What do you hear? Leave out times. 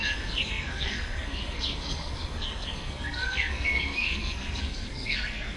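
A dense chorus of small songbirds chirping and singing, many short high calls overlapping without a break, over a low steady rumble.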